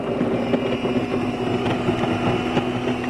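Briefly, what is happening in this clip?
Chef Wiz countertop food processor's electric motor running at a steady high speed as its blade chops vegetables in the bowl, with a constant whine.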